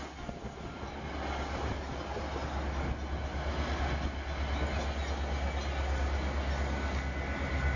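Metra bilevel passenger cars rolling slowly past on the rails, with a low diesel rumble that grows louder toward the end as the locomotive draws near. A faint high wheel whine comes in during the second half.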